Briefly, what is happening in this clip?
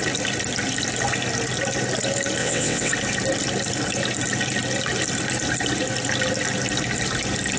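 Aquarium filter and air bubbles: water bubbling and trickling steadily, with a fine crackle of small bubbles bursting at the surface.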